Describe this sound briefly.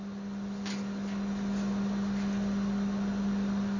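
MIG welder laying tack welds on steel angle iron.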